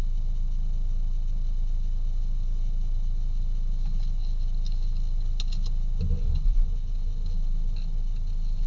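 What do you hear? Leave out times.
Jeep Cherokee KJ engine idling steadily while the vehicle stands still, a low, even rumble heard from inside the cabin.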